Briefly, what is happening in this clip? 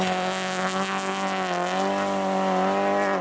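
Rally car engine pulling hard on a gravel stage, its pitch dipping briefly several times between pulls as it passes close.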